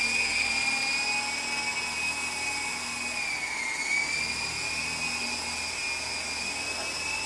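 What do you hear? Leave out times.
Electric rotor motors of an MJX T-10 toy RC helicopter whining as it spools up and flies.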